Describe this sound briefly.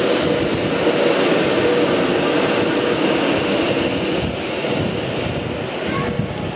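Passenger train moving slowly through a station platform: a steady rumble of wheels and running gear with a continuous hum.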